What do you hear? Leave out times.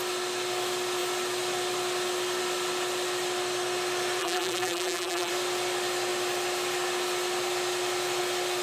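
Handheld rotary tool with a sanding drum running at steady high speed: a loud, even high whine.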